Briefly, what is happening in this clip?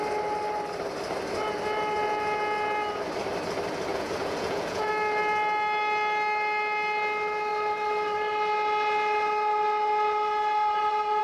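Diesel locomotive's horn: two short blasts.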